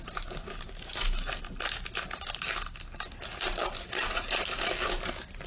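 Wrapper of a basketball trading card pack being torn open and crumpled in the hands: a run of crinkling, crackling noises, loudest a little past the middle.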